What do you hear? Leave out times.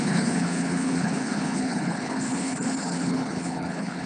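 CrossCountry Voyager diesel multiple unit pulling away, its underfloor diesel engines humming steadily and fading as the train draws off.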